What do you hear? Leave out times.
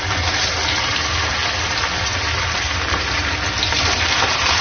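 Masala-coated fish pieces deep-frying in hot oil in a small steel kadai: a steady sizzle that comes up as the first piece goes into the oil and keeps going.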